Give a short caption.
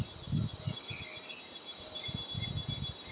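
Forest birds and insects: a steady high-pitched insect drone.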